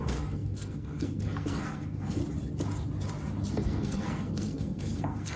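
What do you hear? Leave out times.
Soft, scattered rustles and light taps of rubber-gloved hands pressing cookie dough into a metal baking pan, over a steady low hum.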